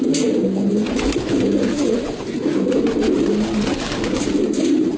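A flock of domestic pigeons cooing together, many low coos overlapping into a steady churr, with a couple of brief flutters of wings.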